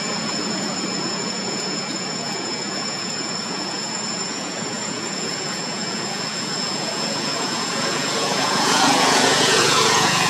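Steady outdoor background noise with two steady high-pitched tones. About eight and a half seconds in, a passing engine swells and fades over a couple of seconds, its pitch falling as it goes by.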